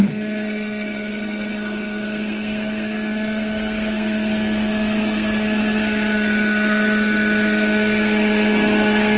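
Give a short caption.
Hirobo EC-135 scale RC helicopter running at steady rotor speed.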